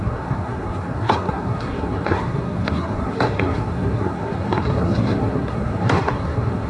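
Tennis rally on a hard court: a string of sharp pops from the ball striking rackets and bouncing, about a second apart, the loudest about a second in and again near the end. Steady wind noise on the microphone runs underneath.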